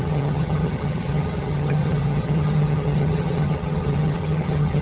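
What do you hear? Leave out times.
Steady low machine hum with a deeper rumble beneath it, with a few faint clicks.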